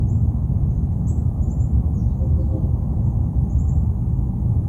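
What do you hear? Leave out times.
Outdoor ambience.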